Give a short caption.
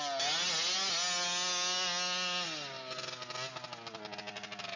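DRR 90 youth quad's small engine revving up and down over and over, its note rising and falling with each throttle change.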